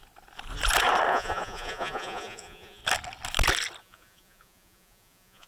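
Waterwolf underwater fishing camera cast out on the line: a loud rush of air about half a second in, then two sharp splashes as it hits the water. After that the sound goes quiet and muffled underwater, with faint ticks.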